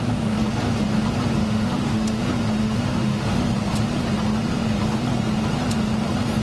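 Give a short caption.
Aircraft engines droning steadily on final approach to a runway, a constant rushing noise with a strong low hum that wavers in a regular, pulsing beat.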